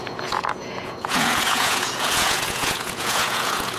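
White tissue paper rustling and crinkling as hands pull it back inside a cardboard shipping box, starting about a second in after a few light clicks.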